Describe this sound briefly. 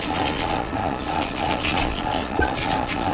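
Valve being lapped by hand into its seat in a Toyota 3UZ V8 cylinder head.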